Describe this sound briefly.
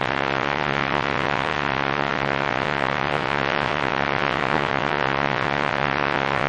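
AM radio receiver tuned to a distant station on 1490 kHz giving steady static hiss, with a faint low hum underneath. The station's programme is not heard through the noise.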